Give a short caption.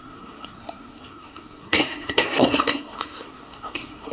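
Metal dishes clattering.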